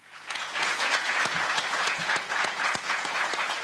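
Studio audience applauding, the clapping swelling up out of silence in the first half-second and then carrying on steadily.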